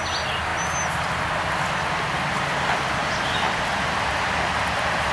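Outdoor ambience: a steady low hum and hiss, with a few short bird chirps about half a second in.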